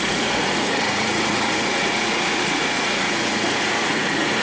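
Soviet Veterok-8 two-stroke outboard motor running steadily on a test stand, its leg in a barrel of water that churns and foams.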